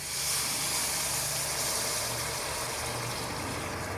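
Liquid nitrogen boiling off with a steady hiss as the room-temperature superconductor assembly is lowered into the cooling container; it starts suddenly and eases slightly, with a low steady hum beneath.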